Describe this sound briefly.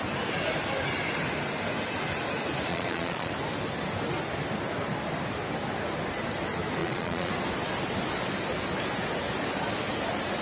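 Steady shopping-mall ambience: a constant rushing hiss with faint background voices of shoppers.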